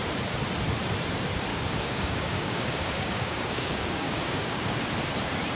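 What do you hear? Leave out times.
Steady rushing of a large curtain waterfall, Tinuy-an Falls, a dense even noise with no distinct events.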